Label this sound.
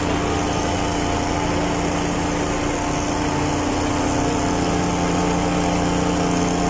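backpack sprayer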